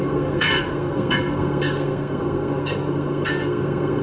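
A utensil clinking and knocking against a steel pot and a plate as sliced sausage is put into a pot of rice: five or so separate strikes, the loudest about half a second in.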